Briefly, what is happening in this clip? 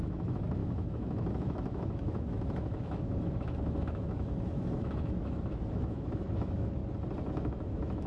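Airbus A330-200 airliner rolling out on the runway after landing, heard inside the passenger cabin as a steady, loud low rumble of engines, wheels and airframe.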